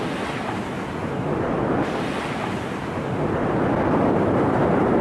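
Sea surf washing up onto a sandy beach: a steady rush of breaking water that swells louder about four seconds in.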